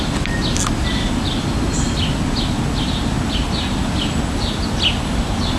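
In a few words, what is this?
robin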